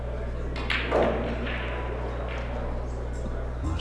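A pool shot: the cue tip clicks sharply against the cue ball about a second in, quickly followed by the fuller knock of the cue ball striking an object ball (Predator Arcos II balls), then a few faint knocks as the balls roll on.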